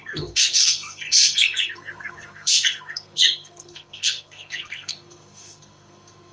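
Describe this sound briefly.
Caged budgerigars chattering.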